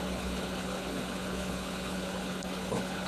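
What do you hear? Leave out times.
Steady low electrical hum of running workshop equipment, with a few faint clicks from handling at the bench.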